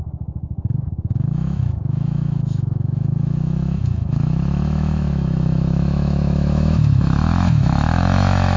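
Honda TRX400EX quad's single-cylinder four-stroke engine, a 426 big-bore with a stage 2 cam and White Brothers slip-on exhaust, revving up and falling back again and again as the quad is throttled through drifts. It pulses unevenly at low revs at first and grows louder near the end.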